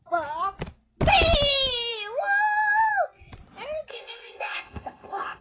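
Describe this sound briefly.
A boy's voice singing and shouting without clear words, in short phrases that slide up and down in pitch.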